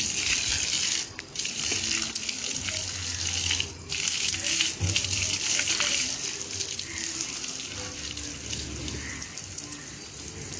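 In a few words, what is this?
garden hose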